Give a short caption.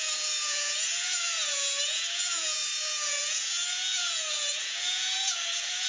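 Handheld trim router with a profile bit cutting a hinge recess into a wooden door frame. It runs with a steady high whine whose pitch dips and wavers as the bit takes load while it is slid along the wood.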